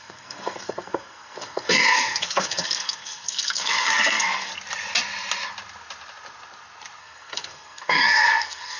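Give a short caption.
Water dripping and trickling from the open end of a cleared PVC condensate drain line into a plastic drain pan. It opens with a brief loud burst as the line is blown out. Irregular rubbing and knocking of the PVC pipe being handled and refitted follows.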